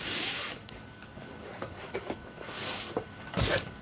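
Cardboard and packing paper rustling and scraping as a boxed Funko Pop figure is pulled out of a cardboard shipping case, with scattered small taps and a short louder bump near the end.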